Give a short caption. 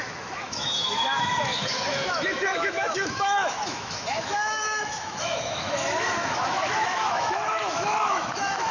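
Youth basketball game sounds in a large gym: a basketball bouncing on the hardwood court amid continual overlapping shouting from players and spectators, with a few brief high-pitched squeaks or calls cutting through.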